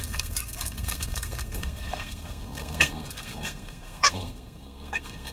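A small dog eating and playing: a run of quick clicks and rattles, with two short, sharp pitched sounds about two and a half and four seconds in.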